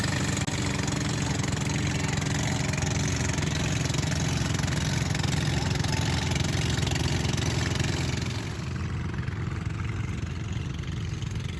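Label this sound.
engine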